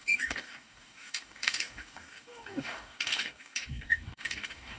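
Bicycle rattling and clicking as it is ridden over a rough dirt track, with a short falling cry about halfway through and a low rumble from about four seconds in.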